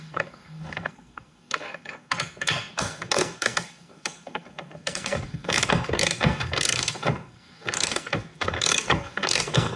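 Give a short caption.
Hand socket ratchet clicking as a 19 mm nut is run down onto a seat belt anchor bolt.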